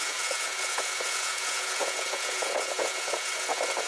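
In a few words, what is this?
metal lathe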